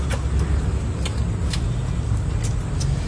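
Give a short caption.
Steady low rumble of a motor vehicle engine running, with scattered short clicks of chewing and lip-smacking close to the microphone as meat is eaten off a cooked monitor lizard's backbone.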